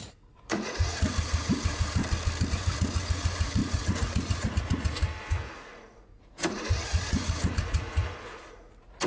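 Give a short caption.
Small riding-mower engine being cranked over by its electric starter in four bursts of rapid, even chugging, with a few sharp clicks just before the first. It turns over but does not catch.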